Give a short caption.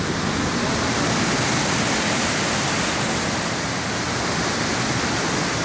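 Loud, steady rush of floodwater churning out of a dam's open spillway.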